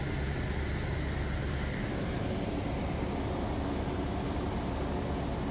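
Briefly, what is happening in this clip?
Ecureuil H125 (AS350 B3) helicopter in flight, heard inside the cockpit: its Arriel 2B turbine and main rotor make a steady, loud drone with a strong low hum.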